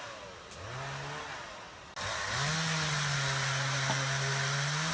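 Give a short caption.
Two-stroke chainsaw revved repeatedly in short throttle bursts, its pitch rising and falling each time.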